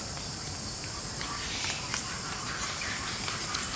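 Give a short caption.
Outdoor ambience: a steady high-pitched drone of insects.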